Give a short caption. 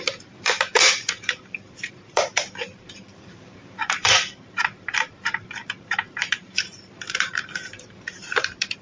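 Irregular sharp clicks and taps of a small plastic toy camera being handled: fingertips and nails on its hollow plastic shell and its parts pressed, sometimes in quick clusters of two or three.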